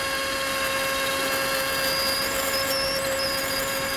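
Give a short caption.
HobbyKing Bixler 1.1's 1900 kV brushless outrunner motor and pusher propeller running under power, a steady whine heard from the onboard camera with wind rushing past.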